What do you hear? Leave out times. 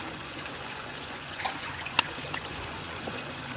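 Steady trickle of running water into a pond, with a few short sharp clicks scattered through.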